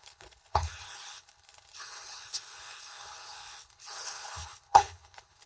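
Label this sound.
aerosol spray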